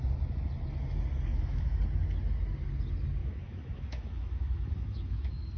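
Car engine idling: a steady low rumble, with a single sharp click about four seconds in.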